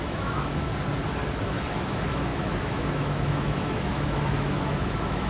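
Steady running noise inside a Hanoi Metro Line 2A train car: an even rumble with a low hum that fades in and out.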